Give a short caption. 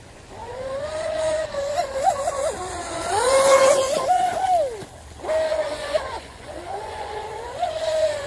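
Brushless electric motor of a 19-inch RC water bobber speedboat with a 4,000 kV motor, whining as it runs on the water, its pitch and loudness rising and falling again and again as the throttle and distance change over several passes.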